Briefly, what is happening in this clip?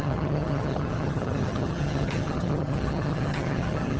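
Royal Enfield Hunter 350's single-cylinder engine running steadily at cruising speed through its stock exhaust, heard from the rider's seat over road and wind noise.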